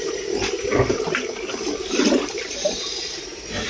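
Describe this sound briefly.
Heavily pregnant sows grunting in their concrete pen, in short, irregular grunts with a few sharp clicks.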